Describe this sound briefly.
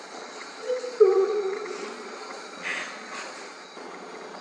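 A person's voice crying out.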